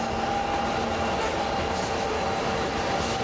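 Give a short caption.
Coal hopper cars of a long freight train rolling past: a steady rumble of steel wheels on rail with clickety-clack over the rail joints.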